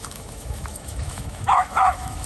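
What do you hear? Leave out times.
A dog barking.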